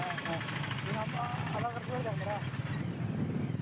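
A motorcycle engine running steadily in street traffic, with people's voices talking over it in short phrases.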